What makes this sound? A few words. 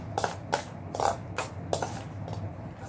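spoon and bowl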